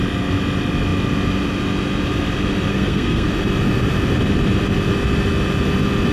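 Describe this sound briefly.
Honda CBR250R's single-cylinder engine running steadily at cruising speed, heard from the rider's seat over a rush of wind and road noise.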